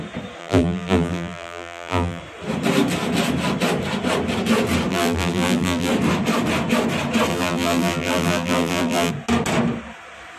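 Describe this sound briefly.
Lead-acid battery plates and separators clacking and knocking as they are handled and stacked.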